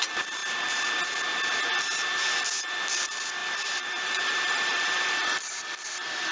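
MIG welder arc crackling and hissing steadily as steel frame tubing is welded, the sound shifting a little over a second before the end. A couple of sharp metal knocks right at the start.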